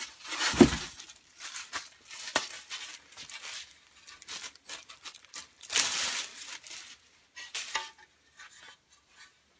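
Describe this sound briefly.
Unpacking sounds: a styrofoam packing block and cardboard box flaps rubbing and scraping as they are handled, with plastic wrap rustling and a few sharp knocks.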